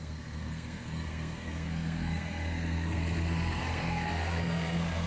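Class 165 diesel multiple unit pulling away under power, its underfloor diesel engines giving a steady low drone that grows louder as the train passes.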